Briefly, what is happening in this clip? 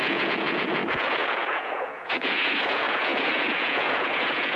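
Long bursts of rapid automatic gunfire, machine-gun fire rattling shot after shot.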